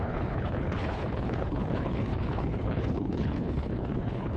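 Heavy wind rush buffeting the on-ride microphone over the rumble of a B&M dive coaster train racing down its 205-foot vertical first drop, a dense, loud noise throughout.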